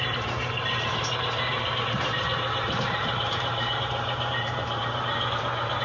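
HO-scale model diesel locomotive idling: a steady low drone. Faint clicks come about one and a half and two and a half seconds in.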